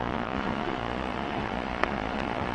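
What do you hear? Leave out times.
Distant running sound of an approaching steam locomotive, ex-LMS Black Five 4-6-0 No. 44871, blended with steady wind rush, and broken by a few sharp clicks.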